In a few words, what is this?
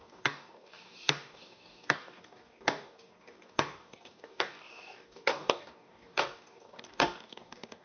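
plastic toy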